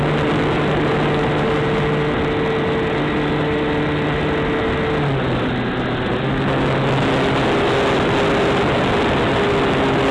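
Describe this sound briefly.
A large RC plane's engine and propeller running steadily, heard close up from the wing, with rushing air over the microphone.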